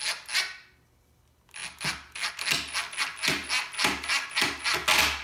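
Cordless impact driver on low speed driving a 1 1/4-inch pocket-hole screw into 3/4-inch plywood, hammering in rapid clicks over a thin motor whine. A short run ends under a second in, and a longer run of about four seconds stops as the screw seats just enough to hold.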